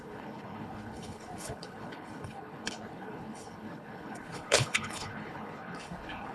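Tarot cards being handled: a few soft clicks over faint room hiss, then a short sharp snap about four and a half seconds in as a card is laid down on the table.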